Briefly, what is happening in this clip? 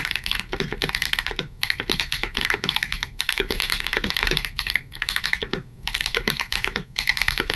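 Fast, continuous typing on a KBD67 Lite R3 mechanical keyboard fitted with Akko Lavender Purple tactile switches lubed with Krytox 205g0, with a few brief pauses between bursts of keystrokes.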